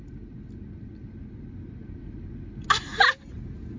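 Steady low road rumble inside a moving car's cabin. About three seconds in, a person gives a short, two-part vocal outburst, the loudest sound.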